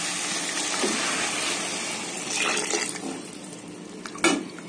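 Water poured into a hot pan of fried radish rounds and spiced tomato masala, hissing and sizzling as it hits the pan; the sizzle fades after about three seconds. A single sharp click about four and a half seconds in.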